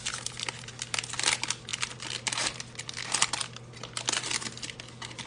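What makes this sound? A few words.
card pack wrapper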